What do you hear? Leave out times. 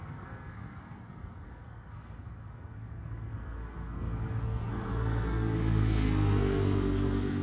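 Road traffic passing.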